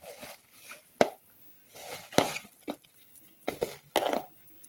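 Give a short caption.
A hand mixing and squeezing drumstick flowers into a stiff gram-flour batter in a plastic bowl: faint, irregular short sounds of the flowers and flour being pressed and tossed against the bowl.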